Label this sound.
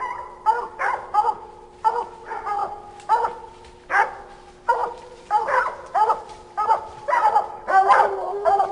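dog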